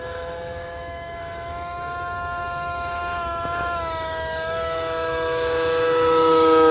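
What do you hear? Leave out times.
Electric motor and propeller of a foam radio-controlled F6F Hellcat model plane in flight: a steady multi-tone whine whose pitch drifts slowly.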